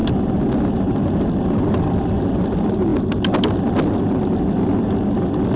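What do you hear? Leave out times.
Steady rumbling travel noise with wind on the microphone and scattered small clicks and ticks, the sound of moving along a trail.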